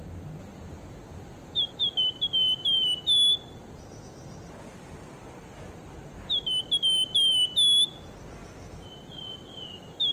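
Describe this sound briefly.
Wergan jawa (flamboyan) songbird singing five loud phrases, each a quick run of four or five down-slurred whistles ending on a held note.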